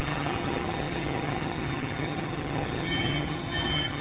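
Steady city traffic heard from a moving motorbike: engine hum and road noise, with a few faint high-pitched tones near the end.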